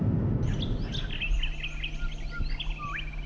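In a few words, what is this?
birds, stream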